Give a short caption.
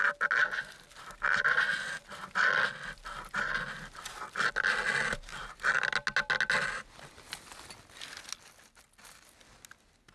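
A knife shaving curls off a split stick of firewood.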